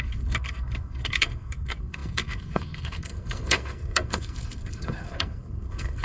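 Scattered sharp metallic clicks and taps of hand tools on the engine as spark plugs are worked at, coming irregularly, with a few louder clicks near the middle.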